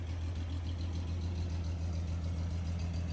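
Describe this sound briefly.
1949 Chevrolet 3600 pickup's 216.5 inline-six Thriftmaster engine idling steadily.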